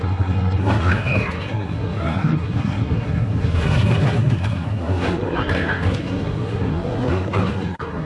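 A Gerstlauer spinning roller coaster car running along its steel track with a rumble that grows loudest as it passes close, about halfway through.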